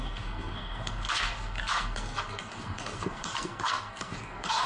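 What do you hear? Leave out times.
A man eating noodles: a handful of short wet slurps and chewing sounds.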